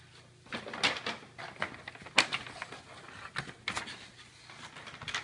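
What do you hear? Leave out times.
Brown paper bag crinkling and crackling in irregular flurries as a puppy bites, shoves and burrows into it, with short quieter gaps between bouts.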